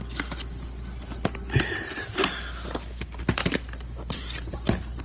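A plastic VHS clamshell case and its paper inserts being handled: scattered clicks and taps of the plastic with paper rustling, a quick run of taps about three and a half seconds in and a sharper knock near the end.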